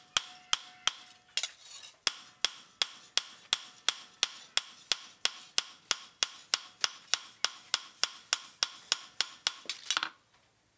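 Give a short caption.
Hand hammer striking a steel cleaver blade on a steel stake anvil, shaping the blade, with a bright metallic ring on each blow.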